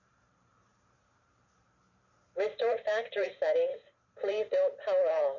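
A Wi-Fi pan-tilt security camera's built-in speaker plays a recorded voice prompt about two and a half seconds in, two short phrases over about three seconds. It is the camera's announcement that the reset button has been held long enough and the factory reset is starting.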